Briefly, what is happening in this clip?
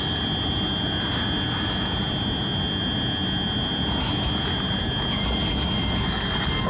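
ScotRail Class 385 electric multiple unit at the platform, with a steady hum and a high whine from its running equipment.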